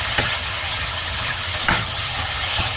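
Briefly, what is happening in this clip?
Sliced shiitake mushrooms and onion sizzling steadily in a frying pan as a wooden spatula stirs and tosses them.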